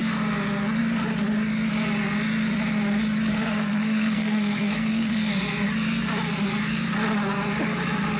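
Petrol-engine concrete needle vibrator running steadily at constant speed, its poker working in freshly poured slab concrete: a loud, even engine drone with no change in pitch.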